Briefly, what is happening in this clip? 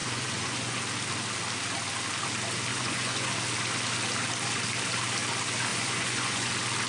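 Shower running: a steady, unbroken spray of water falling.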